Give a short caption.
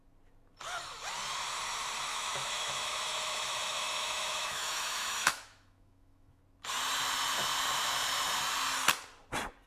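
Cordless drill driving a small bit into the wood of a guitar body to make a pilot hole for a bridge screw.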